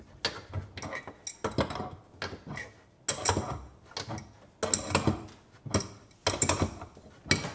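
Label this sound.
wrench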